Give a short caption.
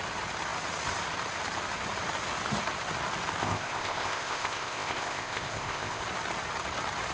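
Steady rain falling, an even hiss of drops.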